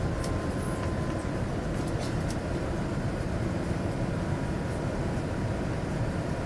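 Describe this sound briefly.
Steady cabin noise inside a jet airliner on approach: engine and airflow noise, deep and even, with a faint steady whine above it.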